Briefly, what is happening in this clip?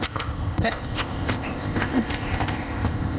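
A rubber basketball kicked and bouncing on a concrete sidewalk: a handful of sharp knocks at irregular intervals over a low steady rumble.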